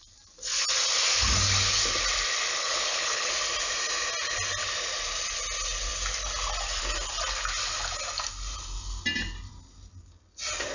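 Water poured into a steel pot of hot oil tempering (cumin, peanuts, sesame, turmeric), hissing and sizzling loudly as it hits the oil and slowly fading over about eight seconds. About a second after it dies down, a shorter burst of noise as the pot is stirred.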